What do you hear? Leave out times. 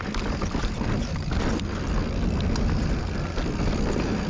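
Giant Reign Advanced Pro 29 mountain bike riding down a dirt and rock trail: wind rushing over the microphone and tyres rolling on the ground, with frequent knocks and rattles from the bike over bumps.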